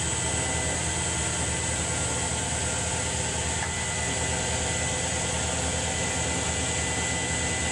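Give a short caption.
Omni Turn GT-75 gang-tool CNC lathe running under power, its tool slide moving: a steady machine hum with two even, high-pitched whines over it.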